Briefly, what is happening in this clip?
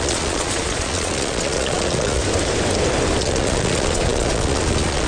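Waterfall: a steady rush of falling water with fine splashing, swelling and easing slightly in strength.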